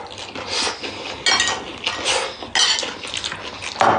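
Metal spoons clinking and scraping against plates as food is scooped up, in a string of short, uneven strokes, the loudest about three and a half seconds in.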